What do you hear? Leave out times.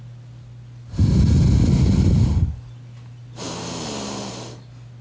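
A person snoring loudly.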